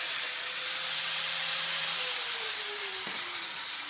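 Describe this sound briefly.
Angle grinder spinning up and grinding the burrs off the cut end of 3 mm steel box-section tube, throwing sparks.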